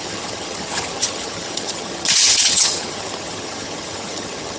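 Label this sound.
wood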